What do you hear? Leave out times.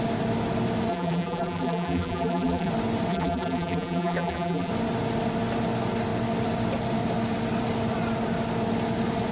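Black tiger shrimp sizzling in garlic butter in a grill pan, with a handful of sharp taps as a wooden spatula turns them against the pan. A steady hum runs underneath.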